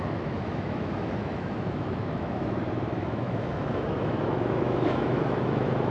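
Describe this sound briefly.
Steady noise of dense motorbike and scooter traffic crossing a city intersection, engines humming together.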